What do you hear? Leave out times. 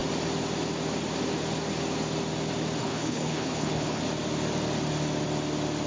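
Light aircraft's piston engine and propeller droning steadily, heard from inside the cabin.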